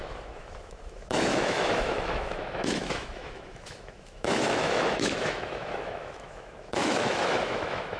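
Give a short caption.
AFW Aquarian 200-gram consumer firework cake firing its peony shots one after another.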